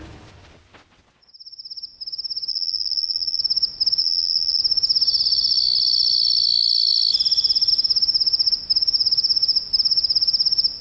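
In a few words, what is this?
cricket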